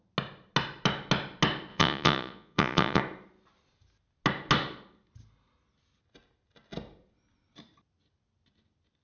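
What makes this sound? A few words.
chisel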